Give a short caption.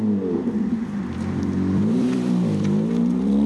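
Ferrari supercar engines revving hard and accelerating, one car after another. Each engine note climbs steeply through a gear and drops at the shift, with a few sharp cracks.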